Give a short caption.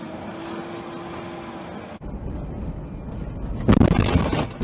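Vehicle engine running and speeding up on a gravel road.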